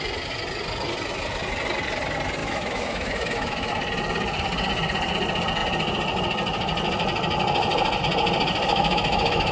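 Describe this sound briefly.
Gauge One live-steam locomotive running past with its train.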